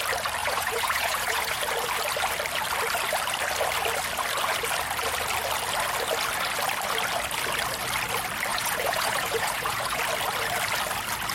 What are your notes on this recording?
Agricultural irrigation channels, Zoom H2n MS+XY